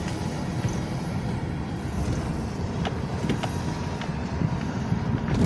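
Steady engine and road noise heard from inside the cab of a vehicle driving slowly, with a few faint clicks.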